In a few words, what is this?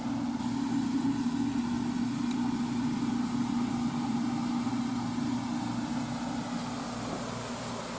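motor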